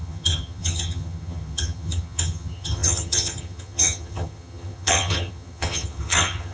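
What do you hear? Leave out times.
Irregular light clicks and taps of hand work in around a motorcycle's frame and fuel tank, as wire is worked through, over a faint low hum.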